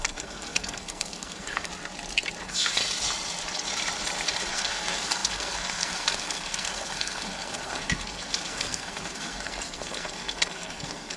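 Diced Spam and eggs frying in a hot skillet on a gas camp stove. The sizzle jumps up about two and a half seconds in as an egg goes into the pan, and there is a single sharp click about seven and a half seconds in.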